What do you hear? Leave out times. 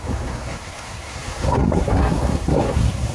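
Wind buffeting the microphone in uneven gusts, a low noise that swells and drops.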